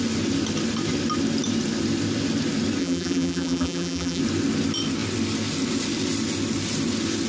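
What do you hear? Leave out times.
Chopped shallots, garlic and candlenut frying in oil in a non-stick wok, a steady sizzle over a low hum. Light scattered clicks.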